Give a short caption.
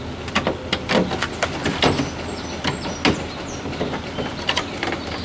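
Plastic grille parts and retaining clips of a Ford Maverick being handled and worked into place: irregular clicks, knocks and rustling.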